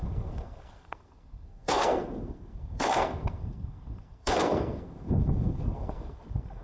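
Shotgun fired three times: the first shot about two seconds in, the second about a second later, and the third about a second and a half after that. Each shot is a sharp, loud bang that dies away quickly.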